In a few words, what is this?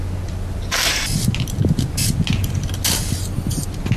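impact screwdriver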